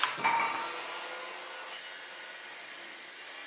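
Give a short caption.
Power tools working wood: a steady, high-pitched cutting noise.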